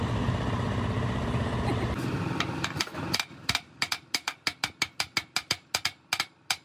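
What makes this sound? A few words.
hammer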